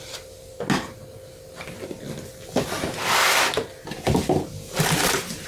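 Plastic bottles and containers being handled under a sink cabinet: a sharp knock about a second in, a brief swishing rustle past the halfway point, then a few light clunks near the end.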